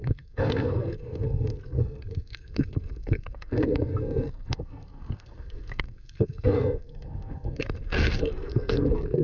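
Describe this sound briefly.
Muffled underwater water noise picked up by a submerged action camera: gurgling and rumbling water movement around the housing, with scattered short knocks.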